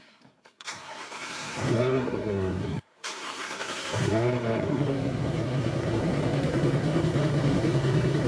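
Supercharged 2019 Ford Mustang GT's 5.0 V8 being started: it cranks and fires about a second in, flares up, and from about four seconds in settles into a steady idle. A brief dropout interrupts it about three seconds in.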